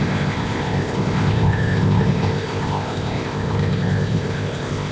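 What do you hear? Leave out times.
Boat engine running steadily, a constant low drone with an even hiss over it.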